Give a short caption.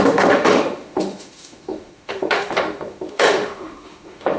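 Hard plastic armor parts being handled and knocked against a wooden tabletop.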